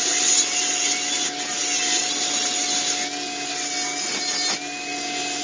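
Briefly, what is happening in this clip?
Angle grinder cutting into a steel frame member, heard faintly: a grinding hiss that drops out briefly several times as the wheel comes off the metal.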